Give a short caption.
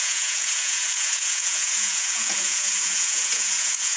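Chopped onions frying in hot oil in a kadhai: a steady sizzling hiss, with occasional short scrapes and knocks of a metal spoon stirring them against the pan.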